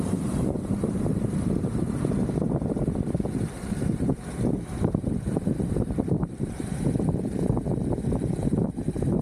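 Exway Atlas Pro 4WD electric skateboard riding along: a steady low rumble of wheels rolling over rough road with wind buffeting the microphone, and scattered knocks from bumps.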